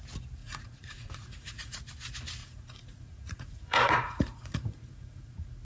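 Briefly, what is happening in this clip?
Hard plastic graded-card slabs being handled: faint small ticks and rubs.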